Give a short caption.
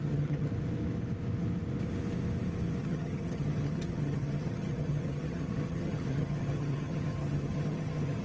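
Cabin noise of a Boeing 787-8 taxiing.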